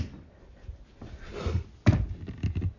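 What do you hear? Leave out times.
Handling noise from a phone camera being moved and set down on a counter.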